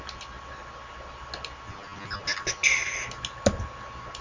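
Computer mouse clicking through menus and a file dialog: a scattering of sharp single clicks, several close together around the middle.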